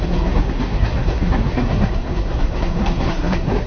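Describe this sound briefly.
A train's cars rolling past at close range: a loud, steady rumble with the rhythmic clickety-clack of wheels over the rails.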